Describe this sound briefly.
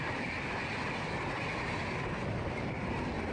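WDP4D diesel locomotive's horn sounding in two long blasts.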